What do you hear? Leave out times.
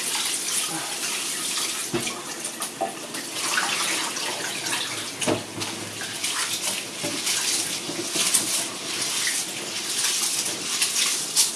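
Water running from a tap and splashing, with scattered light knocks and clinks, as rice is washed in water.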